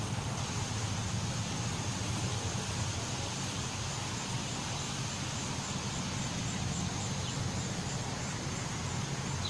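Steady high-pitched insect trilling in the grass, over a low steady rumble. A couple of short high chirps near the end.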